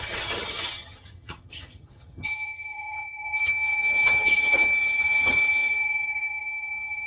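A meditation-hall bell struck once, about two and a half seconds in, ringing on with a clear tone that slowly fades.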